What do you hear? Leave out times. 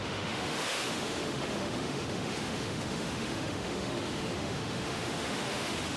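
Steady rushing wind and aircraft engine noise through the open door of a skydiving jump plane at altitude, buffeting the microphone.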